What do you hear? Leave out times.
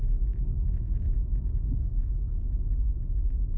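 Steady low rumble of a car driving at road speed, heard inside the cabin: tyre and engine noise.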